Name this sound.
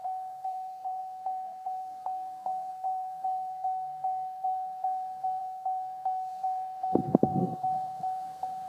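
car warning chime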